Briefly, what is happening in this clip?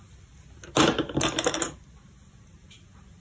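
Light hard clinks of a paintbrush against painting gear.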